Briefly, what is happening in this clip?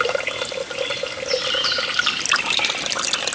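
A thin stream of water pouring from a bark-covered wooden spout.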